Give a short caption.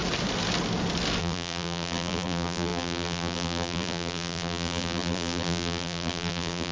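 Heavy rain hitting the windshield and roof of a moving car, heard from inside the cabin, with a steady low hum from the car underneath.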